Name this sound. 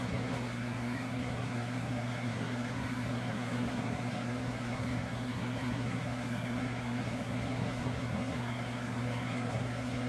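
hum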